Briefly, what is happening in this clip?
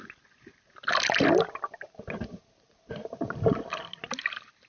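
Sea water splashing and gurgling around an action camera on the nose of a bodyboard, in irregular bursts.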